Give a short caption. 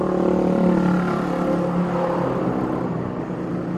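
Road traffic: vehicles passing.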